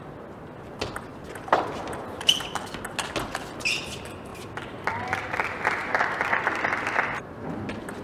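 Table tennis ball clicking sharply off bats and table in a short rally, with a couple of brief shoe squeaks. Then an audience applauds for about two seconds.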